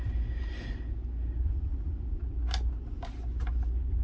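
A paper scrapbook layout being handled: a soft paper rustle in the first second, then two light taps about half a second apart near the end, over a low steady hum.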